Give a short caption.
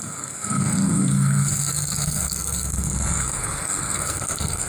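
Boiled eggs sizzling steadily as they fry in hot mustard oil in a kadhai, with a spatula scraping and tapping against the pan as they are turned.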